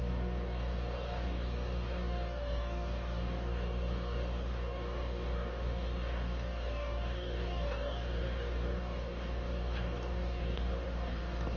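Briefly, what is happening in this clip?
Mini excavator's diesel engine running steadily, with a steady hum and a whine from the hydraulics that shifts slightly in pitch now and then as the arm and bucket move.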